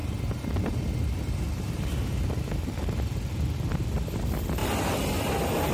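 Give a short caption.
Steady rumble of wind on the microphone and road noise from a moving vehicle, with no engine note standing out.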